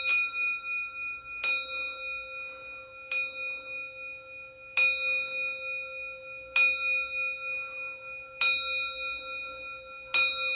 old clock bell
Antique clock bell. Recorded with edirol R-09 and external OKM stereo mic.